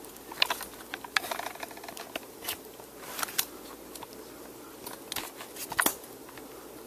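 Handling noise: scattered clicks, taps and rustles as a hand-held camera and a replica championship belt are moved about, with a couple of sharper knocks in the second half.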